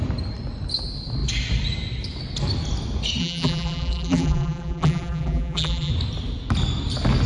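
Basketball game on a hardwood court: the ball bouncing as it is dribbled, with many sharp knocks, and sneakers giving short high squeaks on the floor.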